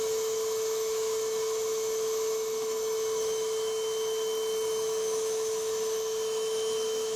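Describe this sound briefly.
Bee vacuum running steadily as it sucks honeybees off a swarm's comb: a constant motor hum with a fainter high whine, dipping slightly in level a couple of times.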